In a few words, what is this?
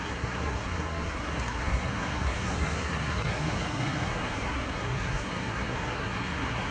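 foam brush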